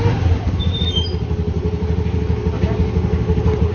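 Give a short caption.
Small motor scooter engine idling steadily.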